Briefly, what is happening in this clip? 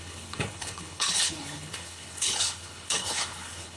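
Metal spatula scraping and turning food in a steel wok.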